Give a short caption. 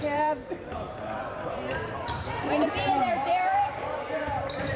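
Sounds of a basketball game in a gymnasium: a ball bouncing on the hardwood court and sneakers squeaking, with players and spectators calling out, all echoing in the large hall.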